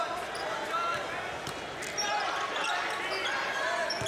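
A basketball being dribbled on a hardwood court, several bounces, over the steady murmur of an arena crowd.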